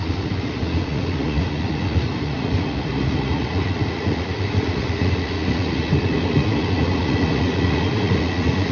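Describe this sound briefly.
Intercity passenger train running along the platform, its coach wheels clacking rhythmically over the rail joints amid a steady rumble.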